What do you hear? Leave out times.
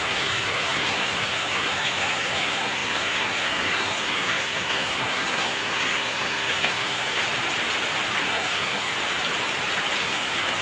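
Heavy rain falling steadily, with water pouring off the roof eaves and splashing onto wet ground: a dense, even downpour.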